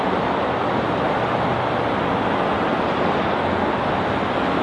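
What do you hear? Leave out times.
Road traffic on a city street: cars and a van driving past.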